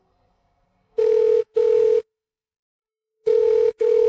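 Telephone ringing tone in a double-ring cadence: two pairs of short, steady rings, the second pair about two seconds after the first.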